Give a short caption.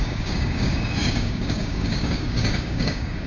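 Freight train of double-stack container cars and autoracks rolling past: a steady loud rumble of steel wheels on rail, with recurring runs of clickety-clack over the rail joints and thin high wheel squeals now and then.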